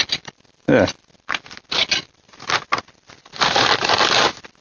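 Rustling and crinkling of a padded jiffy bag and a plastic parts bag being handled and opened, in short scattered bursts, with a longer rustle about four seconds in. A short vocal sound about a second in.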